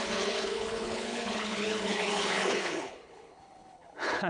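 GoPro Karma quadcopter's propellers buzzing steadily as it hovers down to land, then spinning down and stopping about three seconds in once it has touched down. A short, louder voice sound follows near the end.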